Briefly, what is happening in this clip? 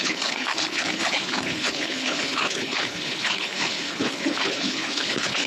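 Piglet chewing dry bread close up, a fast irregular run of crisp crunching crackles.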